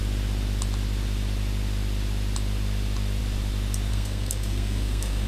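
Several faint, sharp clicks of a computer mouse and keyboard, more of them in the second half, over a steady low hum.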